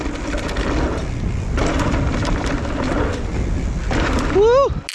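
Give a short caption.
Electric mountain bike riding down a rocky dirt trail: tyres crunching over dirt and stones, the bike rattling, and wind on the camera.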